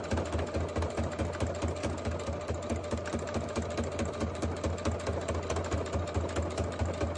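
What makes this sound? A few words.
sewing machine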